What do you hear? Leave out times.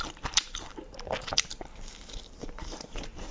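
Close-miked biting and chewing of a large baked biscuit: a steady run of small crunching clicks.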